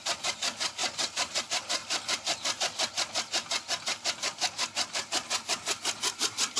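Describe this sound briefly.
Toka chaff cutter running, its flywheel-driven blades chopping dry straw into fodder in a rapid, even run of cutting strokes.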